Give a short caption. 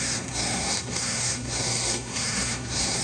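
Direct-to-film printer printing.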